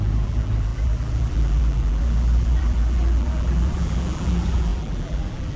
Soundscapes > Urban
The sound of being aboard a bus driving through a city
City, Trolley, Bus, Driving